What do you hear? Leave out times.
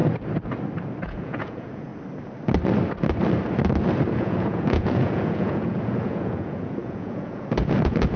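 Large aerial firework shells bursting: a string of sharp booms.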